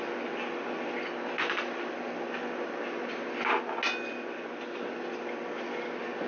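A few sharp clicks of utensils and tableware during a meal, the loudest just before three and a half seconds in, followed at once by a short ringing clink, over a faint steady hum.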